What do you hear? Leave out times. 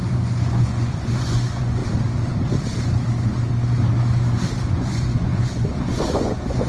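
Wind buffeting the microphone and water rushing past a moving boat, over the steady low hum of an outboard engine.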